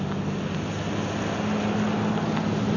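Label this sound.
wind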